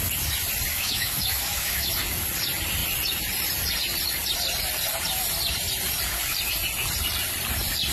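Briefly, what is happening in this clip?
Wind rumbling on the microphone, with many short bird chirps scattered over it.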